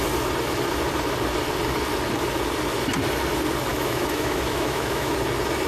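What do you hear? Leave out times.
Steady low hum with an even hiss, over hot cooking oil lightly bubbling in a nonstick frying pan on the stove.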